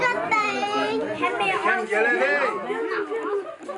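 Several people talking at once, lively overlapping chatter.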